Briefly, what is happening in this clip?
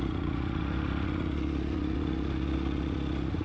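ATV engine running.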